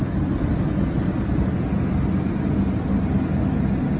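Steady low rumble of a car heard from inside the cabin, with nothing else standing out.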